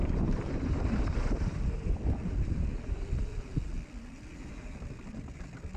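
Wind rushing over an action camera's microphone as a mountain bike rolls fast down a dirt trail, with tyre rumble and rattling knocks from the bumps. The noise eases somewhat about three and a half seconds in.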